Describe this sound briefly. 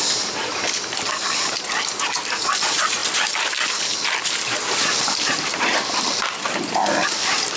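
Puppies play-fighting.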